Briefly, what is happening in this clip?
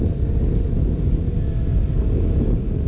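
KTM Duke motorcycle engine running under way, its pitch rising and falling again and again as the rider accelerates, slows and shifts gears. It is heard through a GoPro waterproof case under a loud, steady wind rumble on the microphone.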